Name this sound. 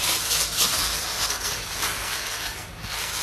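tissue paper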